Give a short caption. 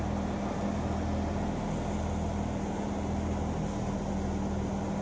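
Ghazi tractor running a Diamond wheat thresher.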